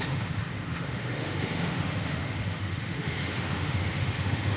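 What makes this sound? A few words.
motorcycle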